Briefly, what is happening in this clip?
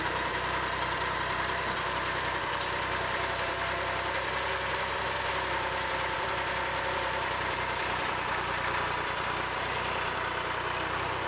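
Massey Ferguson 232 tractor's diesel engine, just started, running steadily at idle while the front loader is raised and lowered.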